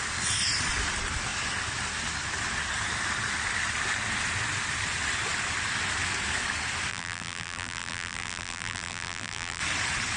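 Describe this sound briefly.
Steady rush of running water in a seal pool.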